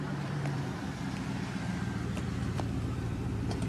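A pickup truck's engine running at low speed close by, a steady low hum that grows slightly louder as it approaches.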